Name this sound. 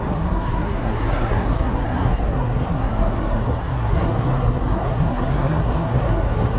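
car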